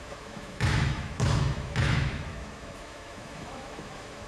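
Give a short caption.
A basketball bouncing on the court floor.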